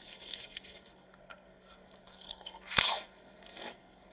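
A person biting into and chewing crunchy small square potato chips, with one loud bite about three seconds in and softer crunches around it.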